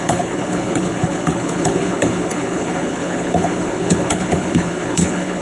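Scattered, irregular clicks and taps of a computer keyboard being typed on, about a dozen strokes, over a steady low hum.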